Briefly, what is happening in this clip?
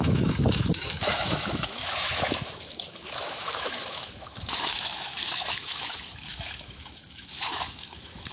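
Shallow muddy water splashing and sloshing as children wade through it and grope in it by hand.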